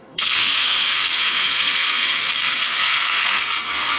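Loud, steady hiss of heavy rain from a news clip's street footage, played through a phone's small speaker. It starts abruptly about half a second in.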